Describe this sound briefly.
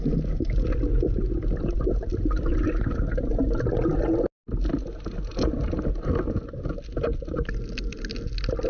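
Water sloshing and gurgling around the camera of a diver swimming in the sea, with scattered small knocks and clicks.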